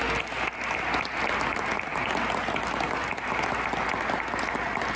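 Audience applauding: many hands clapping together, with the claps of one person close to the microphone standing out sharply.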